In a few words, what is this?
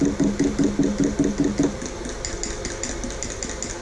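spoon stirring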